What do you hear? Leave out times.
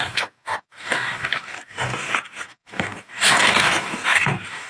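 Cardboard carton being opened by hand: plastic packing strap pulled off and the flaps pried up and folded back, giving irregular scraping and rustling in short bursts with brief pauses.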